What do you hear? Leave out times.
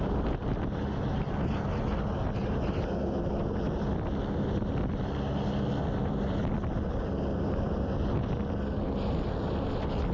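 Airbus H125 helicopter hovering overhead, heard from a camera on the long-line hook beneath it: a loud, steady rotor and engine sound with rotor-wash wind buffeting the microphone.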